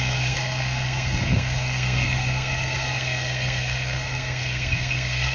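Tractor engine running steadily, driving a front-mounted reaper-binder at work in the field.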